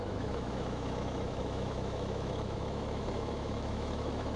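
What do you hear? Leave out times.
BMW R1250 GS Adventure's boxer-twin engine running with the bike under way, mixed with road and wind noise. Its low hum steps up and down a couple of times with speed.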